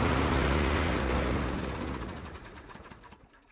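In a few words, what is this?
lawnmower engine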